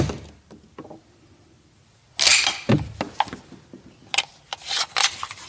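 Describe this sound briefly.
CZ 75 semi-automatic pistol being handled.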